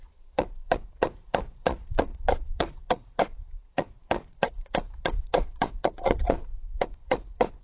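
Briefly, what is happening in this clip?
Large knife shaving a strip of bamboo held against a wooden log, in quick repeated strokes.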